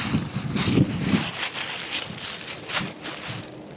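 Dry fallen leaves rustling and crunching underfoot in irregular bursts, with a sharp click about three seconds in.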